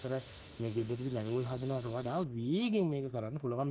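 A man talking in Sinhala over a steady high hiss from a laser cutter at work; the hiss stops suddenly about two and a half seconds in, leaving the voice alone.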